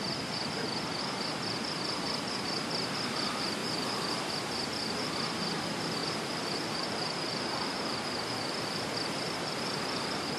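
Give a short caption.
Night insects trilling in a steady, high-pitched, rapidly pulsing chorus over a faint even hiss.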